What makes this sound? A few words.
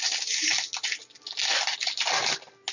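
card pack wrapper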